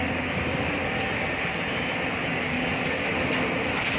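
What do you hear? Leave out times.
Diesel engine and hydraulics of a large crawler excavator running under load as it swings its loaded bucket over to a dump truck.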